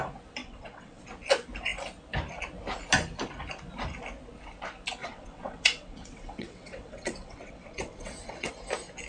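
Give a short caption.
Close-miked mouth sounds of a man chewing a mouthful of gimbap: a steady run of small, irregular wet clicks and smacks.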